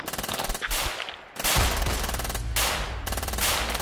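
Rapid gunfire from rifles and pistols firing together, a continuous string of shots that grows louder about one and a half seconds in.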